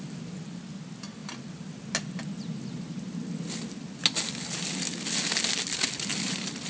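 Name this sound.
plastic packaging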